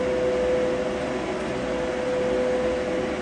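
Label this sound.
machine hum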